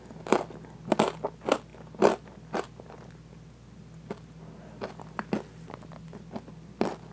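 Close-miked mouth sounds of chewing soft, creamy French toast and ice cream: sticky, wet chewing clicks. They come in a dense run of loud clicks between about a half and three seconds in, then sparser, quieter ones, with one more loud click near the end.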